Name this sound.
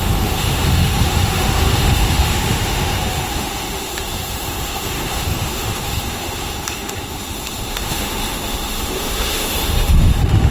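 bicycle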